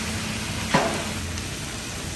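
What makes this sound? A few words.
frying fat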